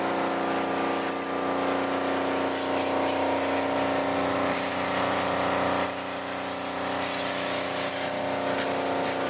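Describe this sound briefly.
High-pressure water pump of a mobile steam car washer running steadily with a hum, under the hiss of the water jet from the lance spraying a car.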